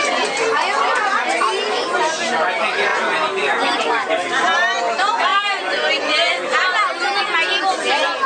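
Chatter of a group of people talking over one another, several voices at once and none standing out.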